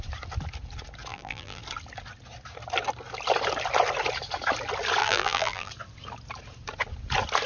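Water splashing and trickling in irregular bursts, loudest in the middle.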